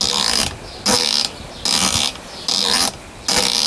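Locking turret of a Meopta Optika6 1-6 rifle scope being turned by hand in five short spurts, a little under a second apart, each a quick run of solid clicks.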